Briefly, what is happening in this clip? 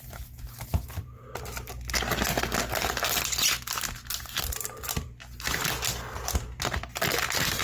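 Foil and plastic wrappers of trading card packs crinkling and rustling in repeated bursts as they are handled and pulled out of their packaging.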